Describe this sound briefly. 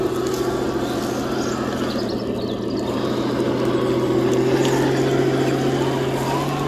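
Heng Long Tiger 1 RC tank driving, its built-in sound unit playing a simulated tank-engine drone over the running of its motors and tracks.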